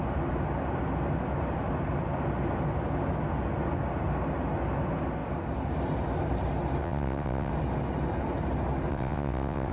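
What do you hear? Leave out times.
Steady cabin drone of a Boeing 737 MAX 8 in cruise at about 37,000 ft: rushing airflow over the fuselage and the hum of its CFM LEAP-1B turbofans, heard from inside the cabin.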